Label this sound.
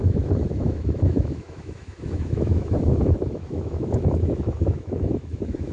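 wind noise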